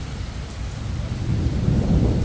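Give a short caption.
Thunderstorm.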